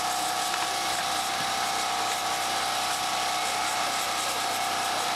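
A steady buzzing drone with a constant hum, unchanging in level throughout, with faint children's voices briefly near the start.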